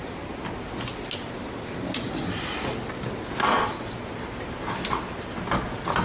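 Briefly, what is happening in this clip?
Scattered metal clicks and knocks of a brake booster and master cylinder being handled and fitted into place by hand, at irregular intervals, over a faint steady low hum.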